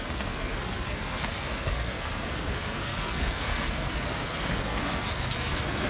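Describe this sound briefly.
Steady rushing noise of a swollen, fast-flowing floodwater river.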